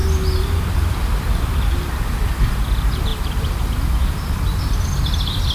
mutter mit kind und kinderwagen, winde und verkehrslärm der nahen srasse
soundmap nrw:
social ambiences, topographic fieldrecordings
stadtpark, am weg